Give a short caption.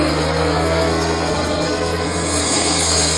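Portable table saw running steadily while boards are fed through the blade, a constant motor hum under the noise of the cut.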